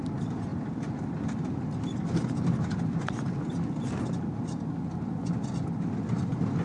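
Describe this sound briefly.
Steady engine and road noise of a Dodge minivan wheelchair van driving, heard inside the cabin as a low rumble.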